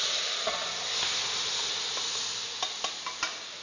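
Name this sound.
frying food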